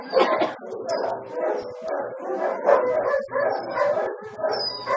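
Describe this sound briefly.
Dogs barking, with short high whines among the barks.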